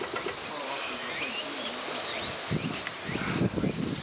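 A steady, high-pitched insect chorus, with short chirps repeating about every two-thirds of a second.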